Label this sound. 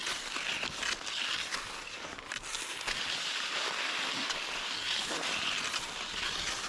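skis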